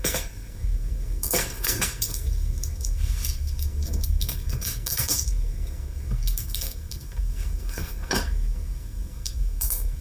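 Typing on a computer keyboard: irregular key clicks with a few louder strokes, over a low steady hum.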